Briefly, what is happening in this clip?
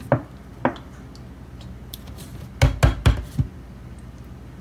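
Plastic bottle being tapped down on the counter to settle gel into it: a few separate knocks.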